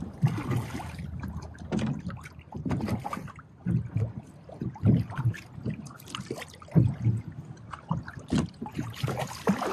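Choppy water slapping and splashing irregularly against the hull of a small fishing skiff, heard close to the water, with splashes from a hooked trout fighting at the surface near the end.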